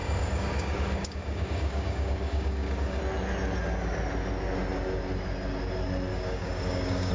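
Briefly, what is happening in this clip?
Diesel freight train passing close by: the heavy rumble of the locomotives and wheels rolling on the rails.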